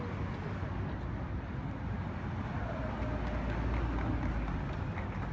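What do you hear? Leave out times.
Street traffic: cars driving steadily past on a city avenue.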